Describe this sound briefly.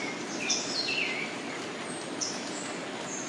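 Tropical rainforest birds calling.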